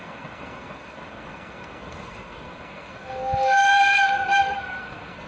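Deki 302, a Chichibu Railway electric locomotive hauling a freight train, runs with a steady rolling noise and sounds its horn about three and a half seconds in. The blast lasts about a second and a half and ends with a short second toot.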